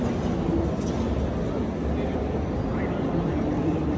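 Steady low rumbling noise with indistinct voices mixed in.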